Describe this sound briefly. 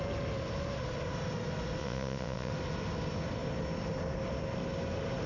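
FPV quadcopter's motors and propellers whining at a steady pitch, wavering slightly with throttle.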